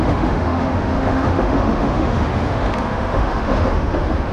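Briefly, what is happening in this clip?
Vehicle passing close by.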